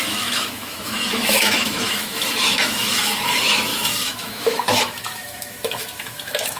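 Metal ladle stirring sweet water thickened with cornflour in an aluminium pot, swishing and scraping against the sides, stirred steadily so that no lumps form. In the second half the stirring eases off and the ladle gives a few short clinks against the pot.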